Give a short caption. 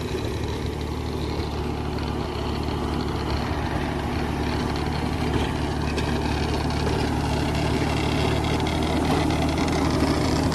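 John Deere 5310 tractor's three-cylinder diesel engine running steadily under load, driving a Saraswathi rotavator that chops banana stalks and leaves into the soil.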